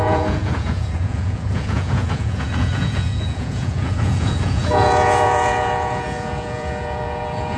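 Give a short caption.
A Norfolk Southern diesel locomotive's multi-chime air horn played in a horn show: a string of short toots and a few longer blasts in an irregular pattern, a pause.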